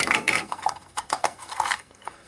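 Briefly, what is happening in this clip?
A small folding metal canister stove being handled and slipped into a hard plastic case: its folded pot-support arms clink and rattle. A few light clicks come first.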